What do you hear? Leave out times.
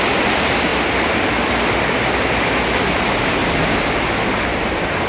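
Waterfall and stream water rushing: a steady, even hiss that slowly grows a little quieter.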